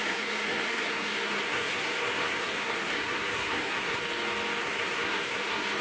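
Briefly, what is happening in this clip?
Large circular saw blade on a small sawmill breast bench, driven by a 5.5 kW three-phase electric motor, running with a steady hum while ripping radiata pine boards. The cutting noise changes in character several times as the boards are fed through.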